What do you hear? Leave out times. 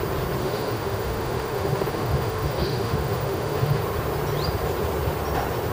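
Outdoor countryside ambience: a steady insect-like drone.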